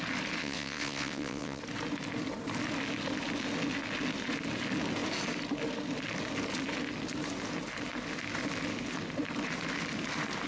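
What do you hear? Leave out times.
Onboard sound of a Canyon Lux Trail mountain bike ridden at speed: steady tyre rumble and crackle over dirt and gravel, with wind noise on the microphone and frequent sharp rattles and knocks from the chain and frame over bumps.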